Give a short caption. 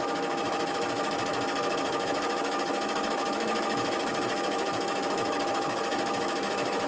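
Metal lathe running with a carbide-tipped tool taking an interrupted cut along a thin metal bar: a steady machine noise with a constant high whine.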